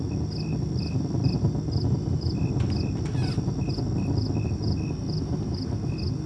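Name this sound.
cricket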